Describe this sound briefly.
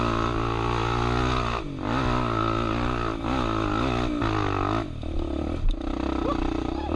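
Off-road dirt bike engine running under throttle, heard close from the camera rider's own bike.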